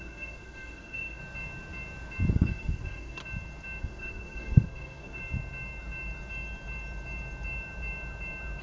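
Grade-crossing warning bells ringing steadily with an even pulse while the crossing gate arm lowers. Low rumbling gusts come in loudly about two and a half seconds in, with a sharp low thump a couple of seconds later.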